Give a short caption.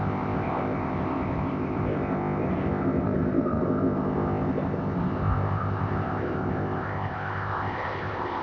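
Boeing 717-200's two rear-mounted Rolls-Royce BR715 turbofan engines at power on the takeoff run: loud, steady jet noise with a faint whine that rises slowly.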